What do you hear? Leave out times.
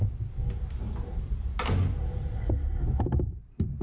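Handling clatter as a stainless steel mixing bowl with hand-mixer beaters in it is knocked about and set into a microwave oven.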